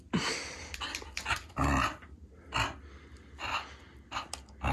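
Border collie play-growling in short rough bursts while tugging on a rubber ball toy, the loudest burst about two seconds in. This is play growling in a tug-of-war, not aggression.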